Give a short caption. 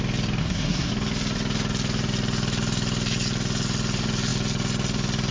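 Pressure washer running, its motor a steady drone, with the water jet hissing as it blasts dirt off the steel track frame and tracks of an old crawler dozer.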